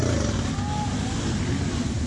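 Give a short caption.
Kawasaki KFX 700 V-Force quad's V-twin engine running under throttle, its revs rising and falling as it rides through mud.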